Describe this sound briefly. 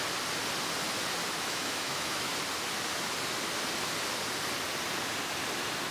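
Tvinde waterfall cascading down stepped rock ledges: a steady, even rush of falling water that holds the same level throughout.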